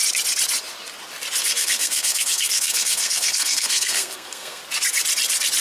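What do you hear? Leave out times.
Hand-drill friction fire-making: a thin wooden spindle spun back and forth between the palms, its tip grinding in a socket in a dry wooden hearth piece.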